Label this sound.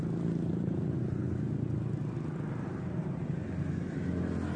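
engine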